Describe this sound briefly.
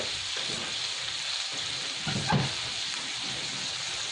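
Onion, garlic and bell pepper sizzling steadily in oil in a wok as they sauté. A couple of brief soft knocks cut through.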